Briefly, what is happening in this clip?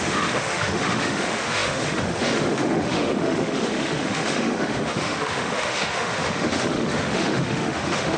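Narrow-gauge (760 mm) forest-railway steam locomotive working slowly past with a train of empty log bogies: steam hissing from the cylinders over the clatter of the engine and the wagons' wheels.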